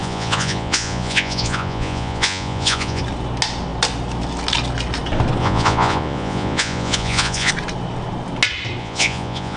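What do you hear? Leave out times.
Eggs being cracked one after another on the rim of a stainless steel bowl: a long run of short sharp cracks and taps over a steady low hum.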